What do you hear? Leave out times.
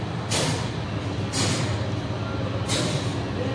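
Metal serving spoon scraping rice from a large aluminium pot and knocking it onto a metal serving tray.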